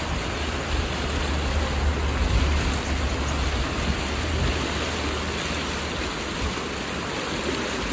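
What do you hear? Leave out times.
Clear mountain river rushing over shallow rapids: a steady wash of water.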